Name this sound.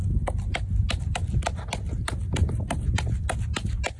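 hand patting dough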